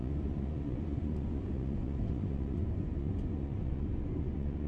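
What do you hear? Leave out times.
Steady low rumble of an Airbus A321's engines and airflow heard inside the cabin as it lands.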